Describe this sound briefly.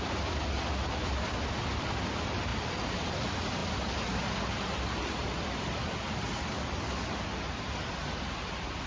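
Steady noise of a vehicle driving on a rain-wet road: a low rumble under an even hiss.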